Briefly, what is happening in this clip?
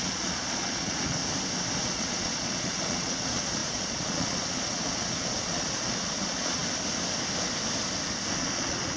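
A tall waterfall pouring down a cliff into its plunge pool: a loud, steady rush of falling water heard close to the base of the falls.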